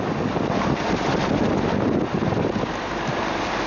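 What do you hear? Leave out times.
Steady rushing road and wind noise heard from inside a moving car, with wind buffeting the microphone.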